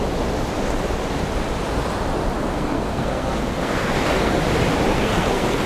台南市南區喜南里, Taiwan - Sound of the waves
On the beach, Sound of the waves
Zoom H6 +Rode NT4
Tainan City, Taiwan, 18 February 2017